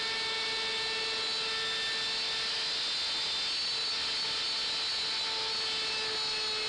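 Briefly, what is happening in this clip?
Router motor running at high speed and cutting a groove into a pine board, a loud, steady high whine over the hiss of the bit in the wood.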